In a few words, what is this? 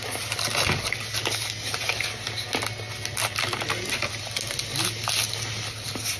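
cornstarch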